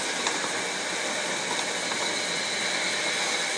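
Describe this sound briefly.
Model train rolling along the layout track under a steady hiss.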